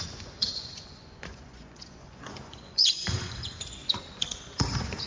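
Basketball bouncing on a hardwood court a handful of times at an irregular pace, the loudest bounce about three seconds in, with short high squeaks of sneakers on the floor between them.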